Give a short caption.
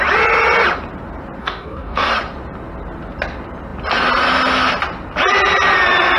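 Cordless drill turning the input shaft of a Cub Cadet hydrostatic transmission to test it. It runs in short trigger bursts.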